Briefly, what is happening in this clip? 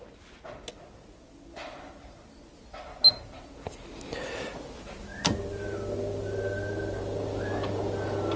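A few light clicks and knocks.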